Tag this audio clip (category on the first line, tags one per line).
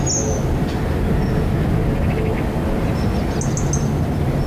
Soundscapes > Urban
ambience
birds